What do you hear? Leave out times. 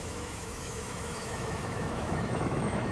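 A Florida East Coast intermodal freight train's container well cars rolling past at speed: a steady, loud rush of steel wheels on rail.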